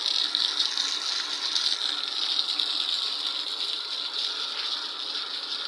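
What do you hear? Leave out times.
Tanker truck's rear pump unit running with a steady mechanical rattle, mixed with the hiss of a liquid jet spraying out of the pump cabinet onto wet concrete.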